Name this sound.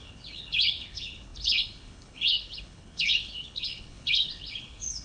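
animal calls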